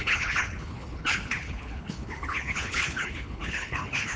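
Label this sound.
bird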